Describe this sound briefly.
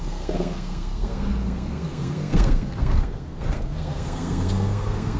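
Car engine and road noise heard from inside the cabin while driving slowly through town streets.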